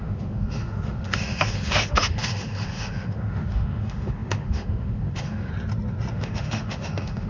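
Paper pages of a paperback coloring book turned and handled by hand: soft rustles and a few light clicks, most of them about one and a half to two and a half seconds in, over a steady low hum.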